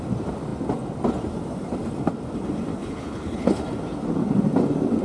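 Passenger carriages of a steam-hauled train rolling along the line, heard from an open carriage window: a steady running rumble with irregular clicks of the wheels over rail joints.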